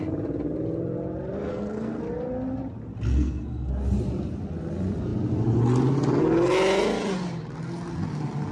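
Sports cars pulling away one after another, their engines revving with rising pitch. There is a short thump about three seconds in, and the loudest rev comes around six to seven seconds in.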